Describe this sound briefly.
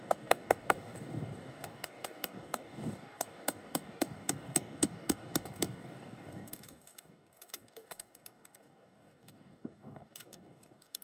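A hammer striking a metal tent peg into stony ground.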